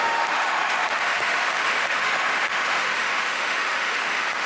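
Large audience applauding, a steady wash of clapping that eases slightly toward the end.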